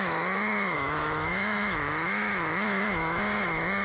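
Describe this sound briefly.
Small nitro glow engine of a Thunder Tiger Tomahawk BX RC buggy running.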